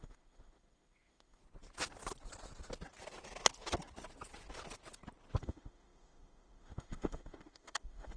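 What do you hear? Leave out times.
Work boots stepping on a concrete floor, with irregular knocks and taps.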